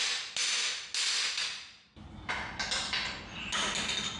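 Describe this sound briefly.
Hammer blows on the driver bar of a cam bearing tool, knocking a worn cam bearing out of an LS V8 engine block.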